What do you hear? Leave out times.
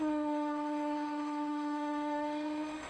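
A woman's voice through a microphone holding two long sung notes without vibrato.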